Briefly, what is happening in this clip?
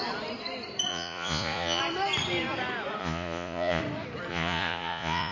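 Basketball game on a hardwood gym floor: the ball bouncing repeatedly as it is dribbled, with sharp footfalls and indistinct shouting from players and spectators, all echoing in a large hall.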